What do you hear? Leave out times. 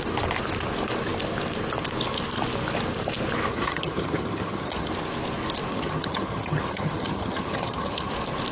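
Maltese mother dog licking and mouthing at a newborn puppy's birth sac while whelping: many faint, wet clicking and smacking sounds, over a faint steady hum.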